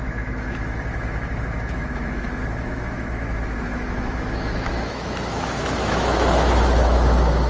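Van engine running, a steady low rumble heard from inside the cabin. About four and a half seconds in, a whoosh swells up, is loudest near the end, then begins to fade, as the vehicle passes close by.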